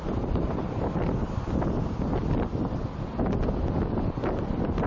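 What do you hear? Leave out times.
Steady rumble of a car travelling at speed on an expressway, with wind buffeting the microphone in irregular gusts.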